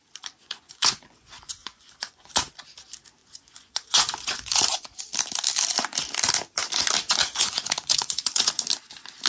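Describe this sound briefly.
Foil trading-card pack wrapper being torn open and crinkled by hand. Scattered rustles and clicks of handling come first.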